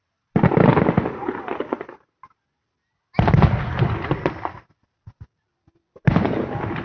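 Three aerial fireworks bursting about three seconds apart, each a sharp bang trailing off into about a second and a half of dense crackling.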